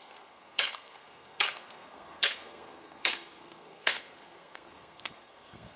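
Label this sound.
rib chopper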